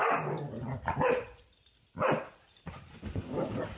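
Dogs in rough play: three sharp barks about a second apart, then a lower, rougher, continuous sound near the end as one dog jumps onto the couch at another.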